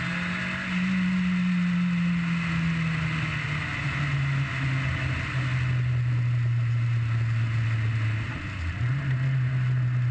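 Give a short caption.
Ariel Atom's engine heard on board from the open cockpit while driving.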